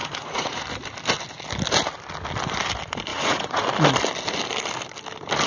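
Cast net rustling and crackling as hands gather and shake out its mesh, in a quick irregular run of crackles that is loudest near the end.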